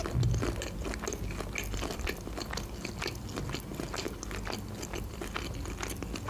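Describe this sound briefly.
Close-up chewing of a mouthful of pomelo flesh.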